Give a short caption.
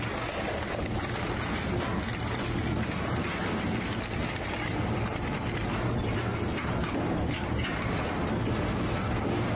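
A heavy machine running continuously with a dense rattling, grinding clatter over a low steady hum.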